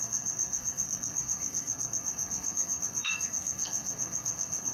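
An insect trilling steadily in a rapid, even, high-pitched pulse. About two and a half seconds in, a bottle clinks once against a glass.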